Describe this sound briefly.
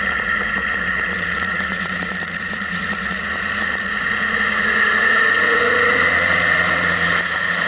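Motorcycle engine running on the move, its pitch rising and falling several times as the speed changes, over a steady high whine.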